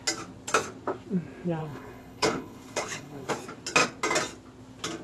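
A spatula stirring onions and tomatoes in a stainless steel pot, knocking and scraping against the pot's sides in a string of sharp, irregular clacks.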